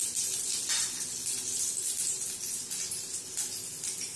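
Chopped ginger sizzling in hot oil in a steel kadai: a steady hiss with scattered crackles, the sharpest about a second in, over a low steady hum.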